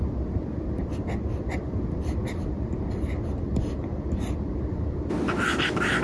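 Stylus tip scratching across the reMarkable 2's textured e-ink screen in short handwriting strokes. About five and a half seconds in, the scratching gets louder and quicker for a second or so.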